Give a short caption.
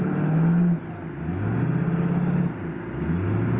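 Classic Range Rover's engine revving hard in repeated bursts while its wheels spin in deep mud.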